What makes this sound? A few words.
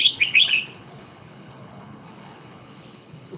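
songbird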